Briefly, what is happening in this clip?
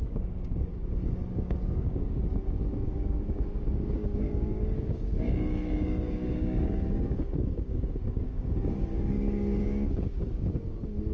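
Honda S2000's 2.0-litre F20C four-cylinder engine pulling hard on track, heard from the open-top cockpit under heavy wind buffeting on the microphone.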